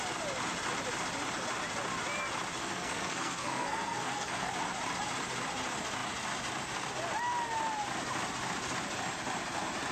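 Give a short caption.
A 1904 American Extra First Class steam fire engine working under steam: a steady, dense hiss of steam with no let-up.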